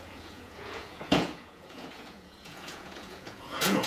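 A large plastic fountain-drink cup set down on a table with a single sharp knock about a second in, and another short knock near the end.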